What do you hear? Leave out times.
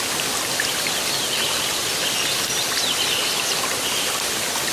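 Steady rushing water.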